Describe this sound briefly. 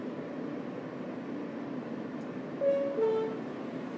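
Interior of an R160 subway car running on elevated track: a steady hum from the motors with the rumble of wheels on rail.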